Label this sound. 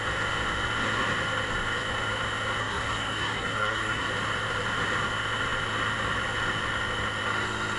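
motorcycle engine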